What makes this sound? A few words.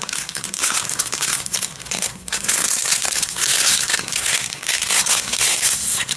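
plastic packaging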